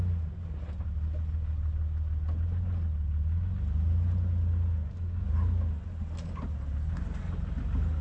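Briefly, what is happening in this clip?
Jeep Wrangler engine revving up and down again and again in short pushes as it crawls through an off-road obstacle.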